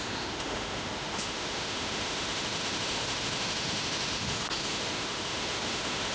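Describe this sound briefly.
Footsteps on a forest floor littered with dead wood: several sharp cracks of dry twigs and sticks snapping at irregular intervals. Under them runs a steady hiss of rustling forest ambience.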